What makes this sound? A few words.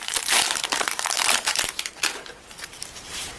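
booster pack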